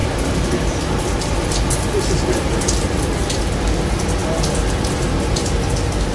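Steady rain falling on a cruise ship's open deck and railings, a continuous hiss broken by many sharp ticks of individual drops.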